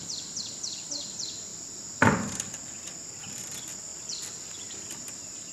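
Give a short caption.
A steady high insect drone throughout.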